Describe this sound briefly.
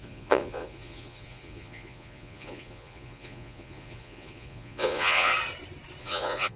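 Metal spatula scraping and rubbing against a stone-coated non-stick frying pan in several bouts.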